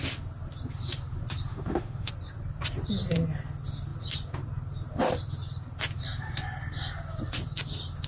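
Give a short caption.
Mahjong tiles clacking on a felt-topped table as players draw and discard, sharp irregular clicks throughout, over a steady low hum.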